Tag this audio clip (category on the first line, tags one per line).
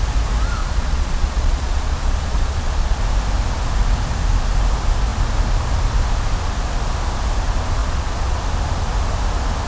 Soundscapes > Nature
soundscape
natural-soundscape
raspberry-pi
field-recording
meadow
nature
alice-holt-forest
phenological-recording